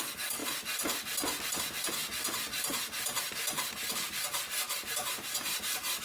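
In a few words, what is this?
hand plane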